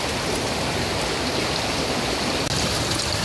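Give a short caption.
Steady, faint trickle of water running over rocks.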